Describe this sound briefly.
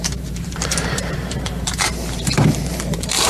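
Foil baseball-card pack wrapper being handled and torn open: faint crinkling.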